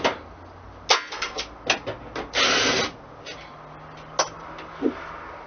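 Cordless drill-driver runs in a short burst against a screw in a metal bus ceiling panel, followed by a scatter of clicks and knocks and a second loud burst of noise about two and a half seconds in.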